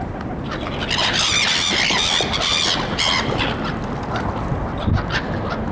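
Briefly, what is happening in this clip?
A flock of gulls squawking.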